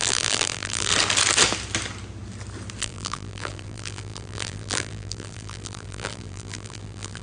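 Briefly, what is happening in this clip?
Thin plastic bag crinkling and tearing as blue slime is pulled out of it.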